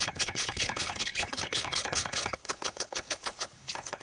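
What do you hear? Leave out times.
Raw beetroot rubbed back and forth on a hand julienne grater with metal teeth.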